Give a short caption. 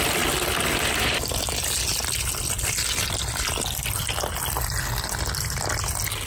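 Water being poured into plastic ice-cube trays.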